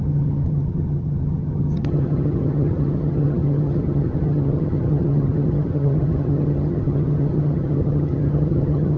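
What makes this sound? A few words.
engine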